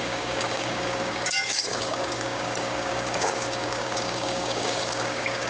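Water sloshing and pouring as plastic fish-shipping bags are opened and emptied into a tub, over a steady hum. About a second in, a sharp crackle of plastic is the loudest moment.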